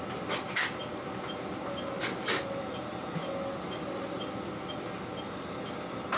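Steady hum of a diesel railcar idling while standing at a station. Sharp clicks come about a second in, twice close together around two and a half seconds, and once near the end, over a faint regular ticking about twice a second.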